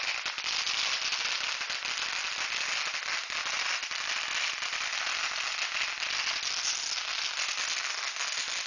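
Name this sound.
firecrackers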